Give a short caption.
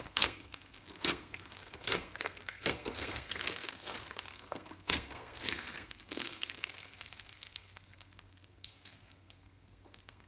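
Hands squeezing, kneading and stretching glossy slime mixed with foam beads: a dense run of irregular wet crackles and small pops, with a couple of quieter pauses.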